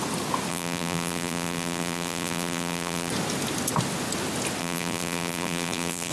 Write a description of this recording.
underwater activity in black contaiuner destined for cows to drink on the edge of the field, very hot afternoon. equip.: SD 722 + hydrophone CRT C55.